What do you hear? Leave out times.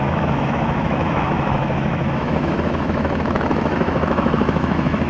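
Helicopter in flight: a steady rapid rotor chop over engine noise, swelling slightly now and then.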